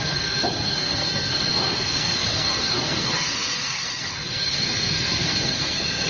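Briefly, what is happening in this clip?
Inside the cab of New Haven Mikado steam locomotive No. 3025 rolling slowly: a steady hiss of steam with a thin, steady high tone over the rumble of the wheels on the track.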